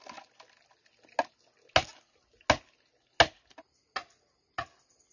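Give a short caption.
Wood being chopped.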